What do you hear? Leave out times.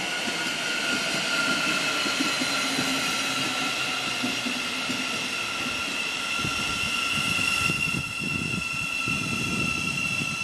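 Great Northern electric multiple unit running past close by.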